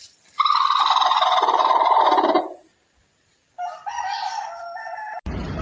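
Broody hen on her nest giving a long, loud squawk that falls slightly in pitch, in protest as a hand takes an egg from under her, then a quieter, lower grumbling call. A steady noise takes over near the end.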